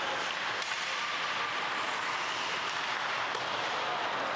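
Ice hockey play on a rink: a steady hiss of skates on the ice with a few sharp clacks of sticks and puck.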